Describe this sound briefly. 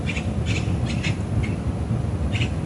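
Grackle chicks calling over and over in short, harsh, yappy bursts that sound like a toy dog, grouped in quick clusters.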